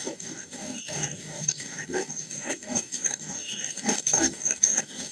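A spatula scraping and pressing white ammonium chloride powder against the bottom of a metal pan, in short irregular scrapes and clicks several times a second.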